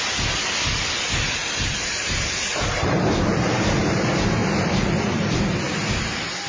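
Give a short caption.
Jet engine on a buggy running as a steady rough roar.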